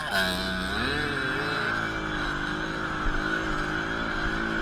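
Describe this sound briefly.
Small off-road vehicle engine running along a dirt trail, its pitch rising and falling with the throttle.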